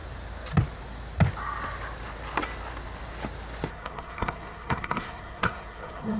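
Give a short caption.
Meat cleaver chopping into the husks of palmyra palm fruit: about eight sharp, unevenly spaced strikes.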